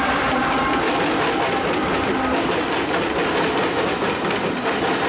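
A freight train's diesel locomotives passing close by, engines running with a steady drone over the rumble and clatter of steel wheels on the rails. The clicking of wheels over the track grows more prominent near the end as the first hopper cars roll past.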